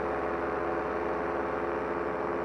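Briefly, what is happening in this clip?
Solo 210 single-cylinder two-stroke paramotor engine running steadily in flight under load, its propeller pushing the wing along.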